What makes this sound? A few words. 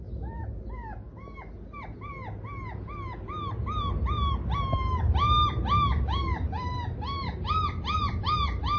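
puppy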